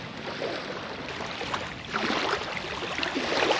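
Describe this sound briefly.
Small waves lapping and washing on a shingle beach: a steady wash that swells briefly a couple of times.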